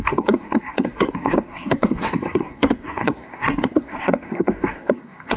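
A metal spoon stirring stiffening flour-and-water dough in a plastic tub, knocking and scraping against the tub's sides and bottom in quick, irregular clicks, several a second.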